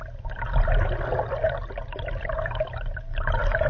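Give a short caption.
Water rushing and sloshing around a GoPro camera's waterproof housing, mounted underwater beneath a kayak, heard muffled through the case.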